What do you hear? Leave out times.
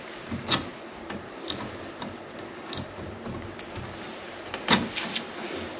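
Pliers gripping and twisting the stripped copper ends of two wires together, making faint, irregular metal clicks and ticks.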